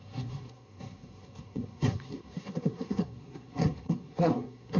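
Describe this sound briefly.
Hand tools working a small piece of wood: irregular sharp knocks and cuts of a steel chisel on the wood.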